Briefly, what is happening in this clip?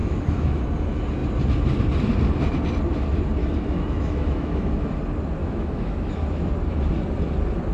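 Electric multiple-unit passenger train running at the platform, wheels on the rails.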